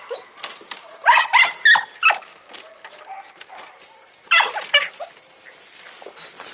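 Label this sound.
dog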